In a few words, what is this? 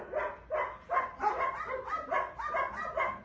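dog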